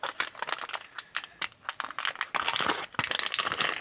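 Foil wrapper of a Pokémon trading card pack being torn open and crinkled by hand: irregular crackling, busiest in the last second or so.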